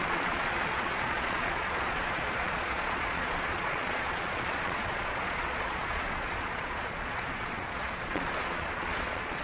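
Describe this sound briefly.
Concert audience applauding.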